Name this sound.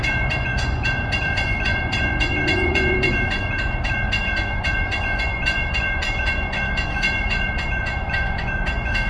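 crossing bell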